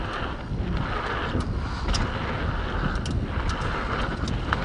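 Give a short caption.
Mountain bike descending a dirt trail at speed: wind rushing over the camera microphone and tyres running on dirt, with many short clicks and rattles from the bike over bumps.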